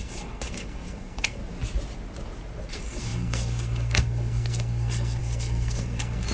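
Stack of 2019 Legacy football trading cards being flipped and slid one behind another in the hands, with soft flicks and light clicks of the card stock. A steady low hum comes in about three seconds in.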